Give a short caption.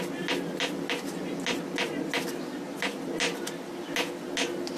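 Knife slicing a large red chili on a plastic cutting board.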